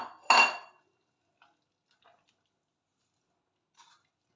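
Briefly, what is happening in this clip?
A metal spoon clinking and scraping against a ceramic plate and the rim of a pressure cooker pot as pounded cassava leaves are scraped in and stirred.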